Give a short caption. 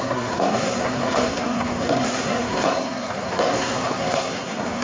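Egg carton labelling machine running: a steady hum under rapid, regular clicking and clacking of its carton-handling mechanism.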